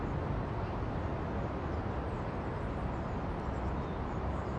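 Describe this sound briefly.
Outdoor ambience: a steady low rumble with faint, high bird chirps now and then.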